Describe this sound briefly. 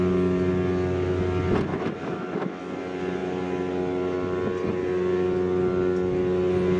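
Cruise ship's horn (Mein Schiff 6) sounding several long, deep blasts as a departure signal on leaving port.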